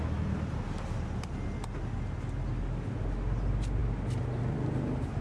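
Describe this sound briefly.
Road traffic noise at a roadside market.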